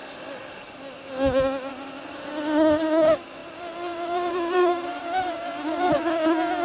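A flying insect buzzing close to the microphone, its pitch wavering up and down as it moves, starting about a second in. A few faint knocks sound under it.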